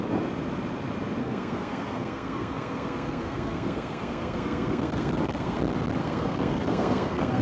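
Yamaha YZF-R3's parallel-twin engine running steadily at highway speed in top gear, around 8,000 rpm, under a heavy rush of wind over the microphone. It gets a little louder near the end.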